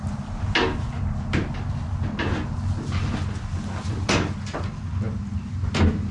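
Round hay bale being shoved back along a tilting steel utility trailer: about half a dozen sharp knocks and clunks, the loudest about half a second in and near the middle, over a steady low hum.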